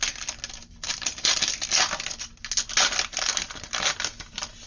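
Foil trading-card pack wrapper crinkling and tearing as it is ripped open by hand, in runs of sharp crackles broken by short pauses.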